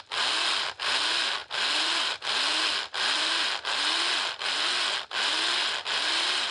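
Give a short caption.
Corded electric drill with a 65 mm concrete core bit cutting into a concrete block, the bit grinding through the concrete.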